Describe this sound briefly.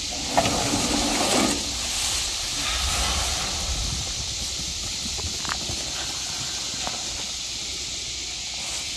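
Steady high hiss of an insect chorus.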